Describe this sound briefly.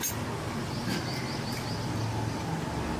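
A few sharp metal clinks of a steel spatula and utensils against an iron tawa griddle.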